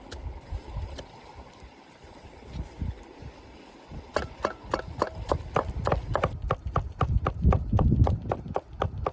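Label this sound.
knife chopping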